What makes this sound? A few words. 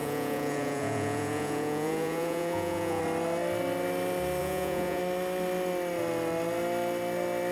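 ice auger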